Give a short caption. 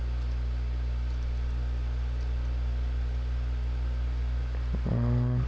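Steady low electrical hum.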